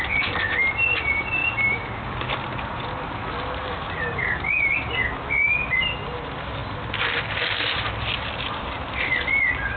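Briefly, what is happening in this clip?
A songbird singing three short bursts of warbling phrases, with brief scratching and rustling bursts as ferrets dig in soil and grass.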